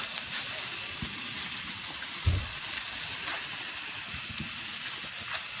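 Ground fountain firework spraying sparks: a steady hiss with scattered crackles and a low pop about two seconds in.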